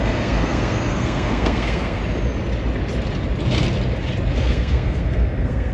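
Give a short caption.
Steady low rumble of passing road traffic.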